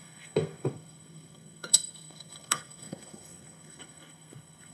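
A few light metal knocks and clinks as valves are slid into an aluminium LS1 cylinder head and the head is handled on the bench: two knocks close together about half a second in, then single clinks near 2 s and 3 s.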